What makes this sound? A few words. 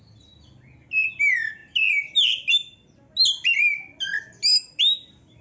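magpie-robin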